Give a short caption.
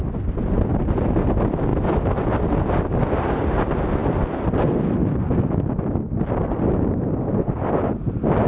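Wind buffeting the microphone of a camera held outside a moving car, a loud, uneven rumble over the car's road noise.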